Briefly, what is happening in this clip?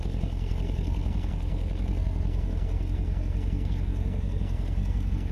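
350 V8 in a 1929 Ford Model A pickup, breathing through polished stainless custom exhaust with Hush Power mufflers, running steadily at low speed just after a cold start.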